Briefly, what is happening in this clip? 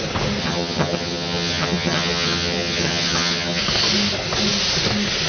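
A 15-inch gauge steam locomotive moving off slowly with its cylinder drain cocks open.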